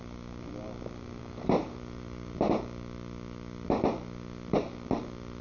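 A series of sharp bangs, about eight in six seconds, irregularly spaced with some in quick pairs, from effects set off for a staged battle scene on a film set.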